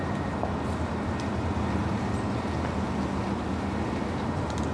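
Steady low background rumble of outdoor ambience, with a few faint ticks.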